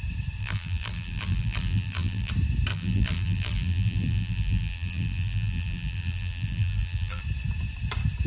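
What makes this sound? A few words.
wood knocks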